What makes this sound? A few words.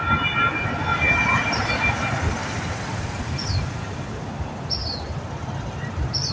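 crossing bell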